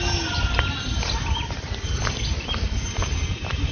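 Footsteps on a brick path, about two steps a second, over a steady low rumble of wind on the microphone.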